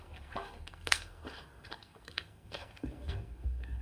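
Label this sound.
slime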